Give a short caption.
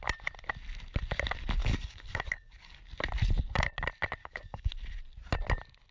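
Plastic bubble wrap crinkling and crackling in quick, irregular sharp snaps as a Boston Terrier bites, chews and tears at it right at the microphone.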